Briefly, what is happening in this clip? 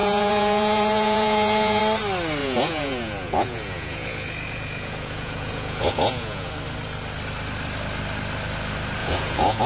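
Two-stroke gas chainsaw cutting through a log at full throttle.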